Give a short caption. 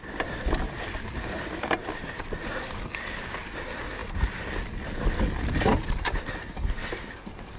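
Mountain bike being ridden over a sandy, root-covered trail.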